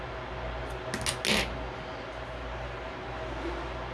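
Small scissors snipping through cotton crochet cord once: a sharp snip about one and a half seconds in, with a faint click just before it.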